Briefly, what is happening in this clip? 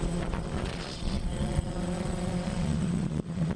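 DJI Phantom quadcopter's motors and propellers humming steadily, picked up by the onboard camera, with wind buffeting the microphone.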